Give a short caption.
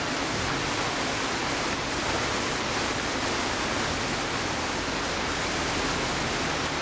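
Steady loud rush of a shallow rocky creek.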